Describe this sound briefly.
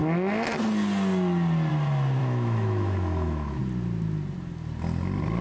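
Mercedes-AMG CLA45S's turbocharged 2.0-litre four-cylinder, fitted with catless downpipes and a valved catback exhaust, free-revving while stationary.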